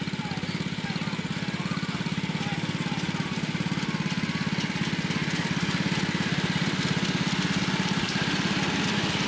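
Small engine of a 7¼-inch gauge miniature locomotive running steadily with a fast even pulse as it hauls a loaded passenger train past, growing louder through the first half as it draws near.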